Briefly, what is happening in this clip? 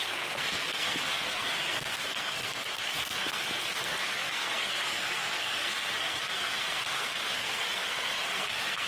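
Steady rushing of a stream.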